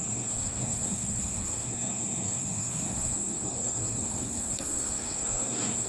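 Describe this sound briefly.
Steady, high-pitched drone of a summer insect chorus, with a few faint short clicks.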